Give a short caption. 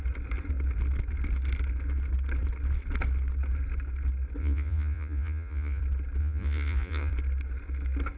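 Mountain bike ridden fast over a leaf-covered dirt trail: a steady low rumble of wind and jolting on a GoPro's microphone, with tyre noise and frequent rattles and knocks from the bike over bumps.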